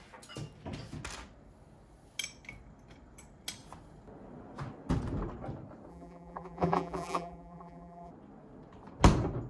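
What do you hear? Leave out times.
Ceramic mugs and bowls being lifted off a dish drying rack and put away into kitchen cabinets: scattered knocks and clinks of crockery.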